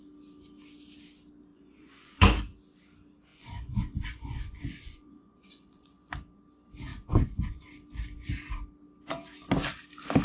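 A hand mixing and tossing small floured fish with seasoning in a stainless steel bowl: a run of short handling sounds, scattered at first and getting busy near the end. About two seconds in there is one sharp knock, the loudest sound, and a faint steady hum runs underneath.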